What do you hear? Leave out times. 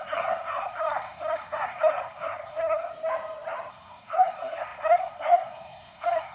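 Pack of beagles baying in full cry as they run a rabbit, many voices overlapping almost without a break.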